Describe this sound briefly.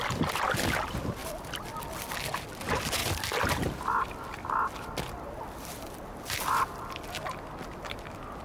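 Bird calls.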